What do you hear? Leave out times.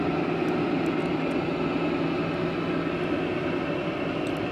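Volvo skid-steer loader's engine running steadily with a hissing rush.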